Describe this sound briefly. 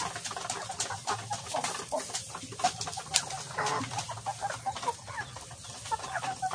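Hens clucking while they feed, with many small irregular taps of beaks pecking at feed in a wooden trough.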